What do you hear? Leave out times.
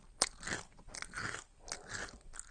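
Crunchy Samyang Jjanggu churro snack pieces being bitten and chewed with the mouth close to the microphone.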